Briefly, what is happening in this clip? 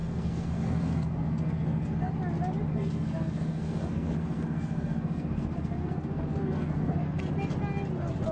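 Diesel railcar heard from inside the passenger cabin while under way: a steady engine and running drone with scattered sharp clicks and knocks from the wheels and car body.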